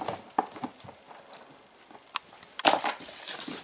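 Kittens' paws and claws scrabbling and pattering on a laminate floor during rough play, with irregular light clicks and knocks; the loudest knocks come about three seconds in.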